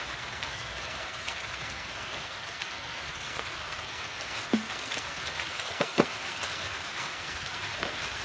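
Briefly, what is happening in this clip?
A Kioritz chainsaw being handled and turned over on a concrete floor.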